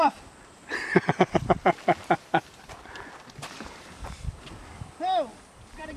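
A person's short exclamation, then a quick burst of laughter lasting about a second and a half, and another short exclamation near the end.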